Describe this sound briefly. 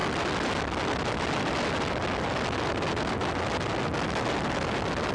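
Wind buffeting the microphone of a camera held outside a moving car's window: a steady rushing noise with the car's road noise beneath.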